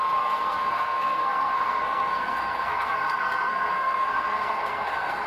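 Model Canadian Pacific SD70ACU locomotive running along the layout: a steady whine with a hiss underneath.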